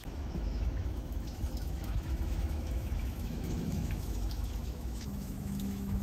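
Water sprinkling from a plastic watering can onto garden soil and seedlings, a continuous splashing trickle, over a low rumble. A steady low hum joins about five seconds in.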